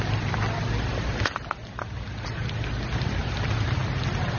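Steady outdoor background noise with a low rumble, broken by two sharp clicks about one and a half seconds in, after which it is briefly quieter.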